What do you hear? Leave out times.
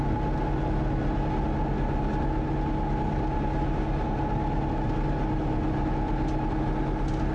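John Deere 6410 tractor and John Deere 535 round baler running while picking up grass hay to start a bale: a steady mechanical drone with scattered sharp ticks.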